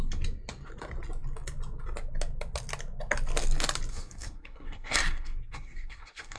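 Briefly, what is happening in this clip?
Rapid, irregular clicks and rustling from hands at work on a desk.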